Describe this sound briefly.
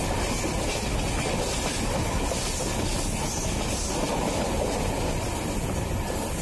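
Passenger train running along the line, heard from aboard a coach: a steady rumble and rush of the wheels on the rails with a clickety-clack over the rail joints.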